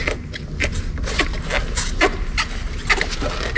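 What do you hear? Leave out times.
Plastic overhead console and map light lenses being handled, with small scattered clicks and scrapes as the lenses are pushed into place.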